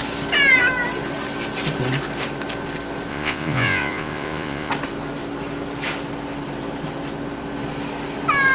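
Stray tomcat meowing from inside a plastic pet carrier: three short meows, each falling in pitch, about a second in, near four seconds in, and at the very end.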